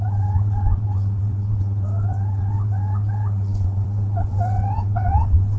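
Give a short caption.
Chicken calling in a run of short rising notes.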